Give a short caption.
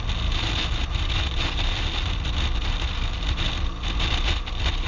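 BMW R1200GS Adventure's boxer twin running steadily at cruising speed under a heavy, buffeting wind rush on the bike-mounted microphone.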